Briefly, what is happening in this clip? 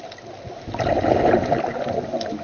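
Scuba diver breathing through a regulator underwater.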